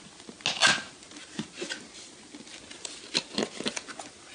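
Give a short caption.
A cardboard box being opened by hand: scattered faint scrapes, taps and rustles as the tuck flap is pulled out and the lid folded back.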